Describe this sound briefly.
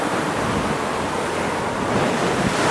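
Storm-surge waves breaking over a sea wall and seawater washing across a promenade, under a gale that buffets the microphone throughout.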